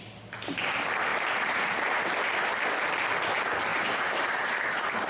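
Audience applauding, starting about a second in and fading near the end.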